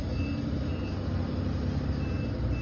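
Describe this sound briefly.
School bus diesel engine running steadily while driving, heard from the driver's seat.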